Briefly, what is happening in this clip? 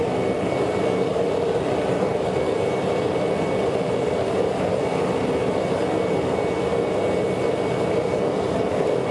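Homemade naturally aspirated propane burner firing a foundry furnace on its first firing: a steady, even rushing roar of the flame, with a faint high whistle held throughout.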